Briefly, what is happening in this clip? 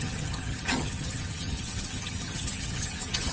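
Onions, capsicum and sauce sizzling steadily in a frying pan as fried potato fingers are dropped in, with two light clicks.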